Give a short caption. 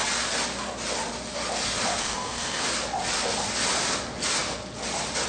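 Plastic packaging bags crinkling and rustling as small parts are unwrapped by hand.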